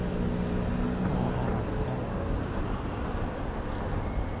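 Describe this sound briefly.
City street traffic heard from a moving bicycle: car and motorbike engines hum steadily over road noise, and a car horn toots.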